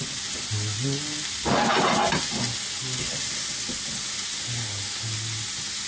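Sliced mushrooms sizzling in hot oil in a frying pan, a steady frying hiss. A louder crackling burst comes about two seconds in.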